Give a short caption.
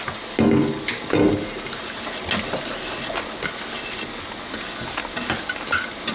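Bowls and a metal spoon clattering in a kitchen sink as sliced cucumbers and onions in their liquid are scooped and poured into a colander, with splashes of liquid. The sound comes in several separate bursts.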